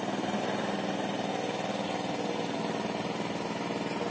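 Small engine running steadily at an even speed, a constant drone with no change in pitch.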